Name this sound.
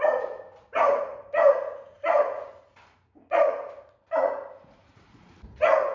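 dog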